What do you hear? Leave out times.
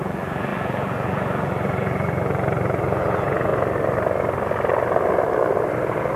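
Mil Mi-24P attack helicopter flying past.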